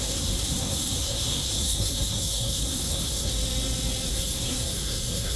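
A steady, high-pitched chorus of insects, unbroken throughout, over a low rumble.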